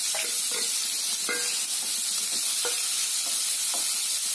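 Chopped shallots sizzling in hot sesame oil in a nonstick pan. A steady hiss runs throughout, with about six irregular scrapes and taps of a wooden spatula stirring them, fewer toward the end.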